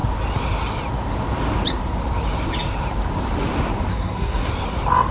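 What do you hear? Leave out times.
Woodland ambience of faint, scattered bird calls over a steady low rumble.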